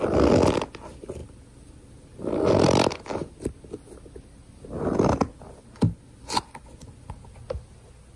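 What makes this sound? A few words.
stress ball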